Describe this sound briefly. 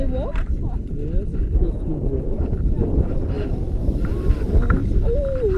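Voices talking over a low wind rumble on the microphone.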